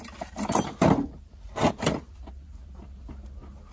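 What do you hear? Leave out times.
Rusty metal clattering and knocking as an old bench vise is lifted out of a pile of scrap.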